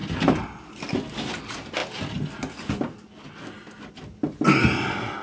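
Sheet of drywall being worked into place by hand, scraping and bumping against the wall framing and cabinets: scattered knocks and rubbing, a longer scrape about five seconds in, and a sharp knock near the end.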